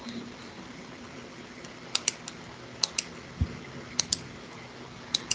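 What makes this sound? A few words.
computer clicks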